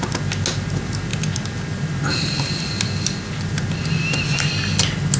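Small irregular clicks and taps of fingers working the plastic and metal parts of a partly disassembled smartphone, pulling an internal board free of its plastic clips; the sharpest click comes about half a second in.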